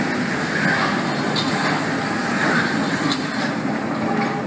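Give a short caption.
Rubber-tyred Paris Metro Line 11 train (MP 59 stock) running past and leaving into the tunnel.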